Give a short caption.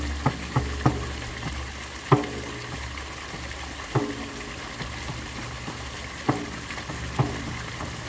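Steady splashing of water pouring from a culvert pipe into a stream.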